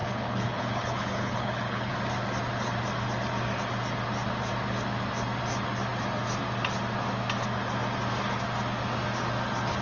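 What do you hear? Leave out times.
A Dixon Ticonderoga graphite pencil scratching across sketchbook paper in quick short strokes as fur is shaded in, over a steady low hum.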